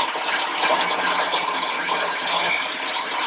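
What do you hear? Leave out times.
Countertop blender running steadily at speed, churning a vanilla milkshake with broken Crunch bar pieces: a really loud mechanical whir.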